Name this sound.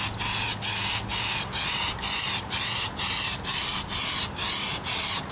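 spray can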